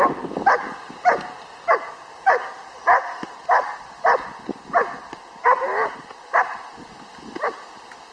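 Six-month-old German Shepherd puppy barking at a decoy in bite-work training: about a dozen sharp barks in quick succession, each dropping in pitch, stopping shortly before the end.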